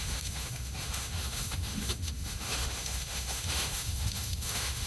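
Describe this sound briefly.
A dachshund panting as it digs in loose beach sand, its paws scratching and throwing sand in a dense, irregular patter.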